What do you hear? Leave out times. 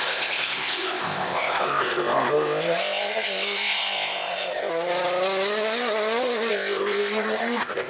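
Hyundai i20 Coupe WRC rally cars' turbocharged 1.6-litre four-cylinder engines revving hard through the bends, the pitch climbing and dropping sharply with each gear change.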